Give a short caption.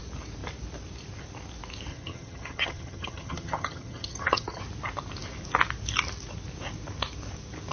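Chewing of puri and crispy fried okra (bhindi fry).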